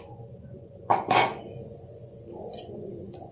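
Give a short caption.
An egg being tapped against a steel spoon to crack its shell.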